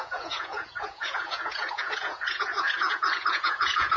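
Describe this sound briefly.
Chukar partridges calling against one another in a calling contest.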